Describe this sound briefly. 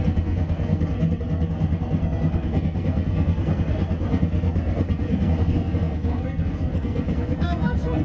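A classic car's engine idling steadily close by.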